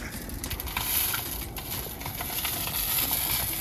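Homemade diesel-fuelled smudge pot burning hard, a steady rumbling fire noise with faint crackles as the flames reach up and out of its smokestack.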